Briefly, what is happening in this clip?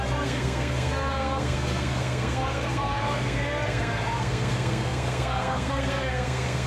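Steady, loud drone of a jump plane's engine and propeller heard from inside the cabin during the climb, with people's voices raised over it.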